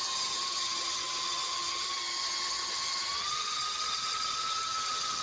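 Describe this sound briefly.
FPV quadcopter's brushless motors and propellers whining steadily in flight.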